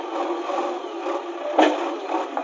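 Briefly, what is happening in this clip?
JCB 3DX backhoe loader's diesel engine running under load and revving as the front loader bucket is raised, tipped and lowered, with rattling from the machine.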